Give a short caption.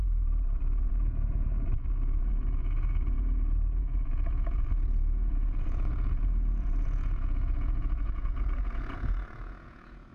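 Onboard sound of a racing kart's four-stroke engine running at speed with wind noise.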